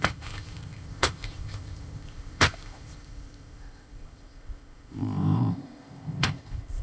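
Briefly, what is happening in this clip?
Water balloons bursting under a car tyre: about four separate sharp pops, each with a splash of water.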